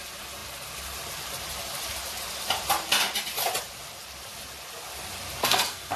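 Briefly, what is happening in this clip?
Onions, sweet peppers and tomatoes sizzling in oil in a pot on a gas stove, with a spoon stirring and scraping against the pot.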